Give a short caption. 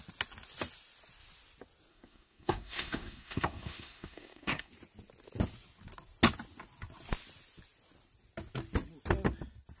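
Reed stems rustling and crackling as they are pushed aside and trampled, with irregular sharp cracks and knocks from reeds and wooden boards.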